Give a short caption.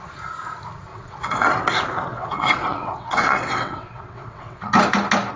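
Metal ladle stirring chicken curry in a metal kadai, scraping and clinking against the pan in about five short bouts.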